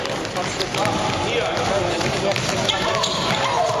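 Basketball game in a large sports hall: a ball bouncing on the court among several overlapping voices of players and onlookers calling out.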